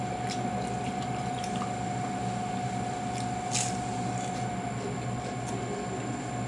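A steady hum with a thin constant whine, from an electric fan, runs throughout. About three seconds in comes one crisp crunch as a cheese-filled wafer is bitten, followed by a few faint chewing clicks.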